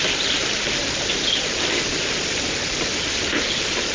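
Steady, faint background hiss, with a single short click about three and a half seconds in.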